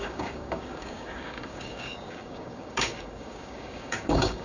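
Electric desoldering gun's vacuum pump firing in two short bursts, about three seconds in and again near the end, sucking molten solder out of capacitor joints on a circuit board; a small click comes just before the second burst.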